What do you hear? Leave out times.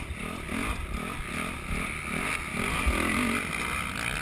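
Motocross dirt bike engine revving up and down over and over through the gears, heard from the rider's helmet camera over a rushing noise.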